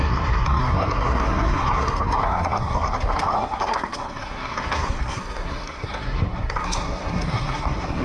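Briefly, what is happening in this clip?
Wind rushing over the microphone, with a mountain bike's tyres and frame rattling over a rocky dirt trail at speed: a steady loud rumble broken by frequent sharp clicks and knocks.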